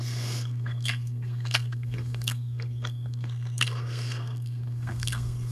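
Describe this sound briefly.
Someone chewing a sandwich close to the microphone: scattered small clicks and crunches at irregular intervals, over a steady low hum.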